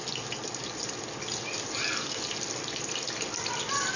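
Garlic paste frying in hot oil in a nonstick pot: a steady sizzling hiss with many small crackling pops.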